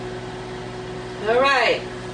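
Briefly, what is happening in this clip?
A 900-watt microwave oven running on high.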